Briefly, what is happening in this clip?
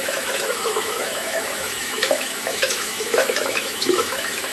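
Bathroom sink tap running cold water that is splashed onto the face to rinse off shaving lather after the final pass.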